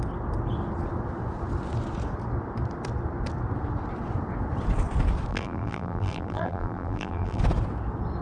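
Steady rushing outdoor background noise with scattered sharp ticks and clicks. Near the end comes a brief flutter of a blue jay's wings as it flies in toward the feeder.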